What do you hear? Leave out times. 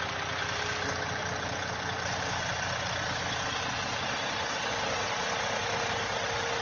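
Diesel engine of a 2007 Freightliner Columbia truck tractor idling steadily.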